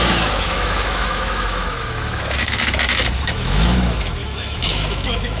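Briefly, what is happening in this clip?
Small Suzuki 4x4's engine revving up and down under load as it crawls up a steep dirt climb.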